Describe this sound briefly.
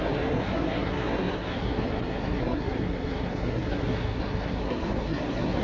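Steady rushing of wind buffeting the microphone together with sea surf.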